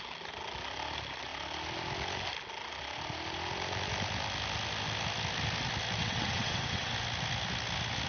Engine Rev
A very cool revving sound that could be a car, a machine, a chainsaw, or whatever your heart wants it to be!
rev, cool, electric, revving, vehichle, motor, car